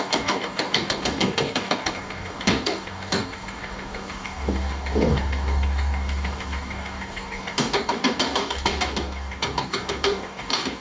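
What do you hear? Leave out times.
A few small handling clicks.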